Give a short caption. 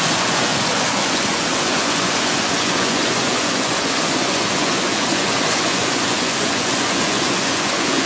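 Mountain stream rushing steadily.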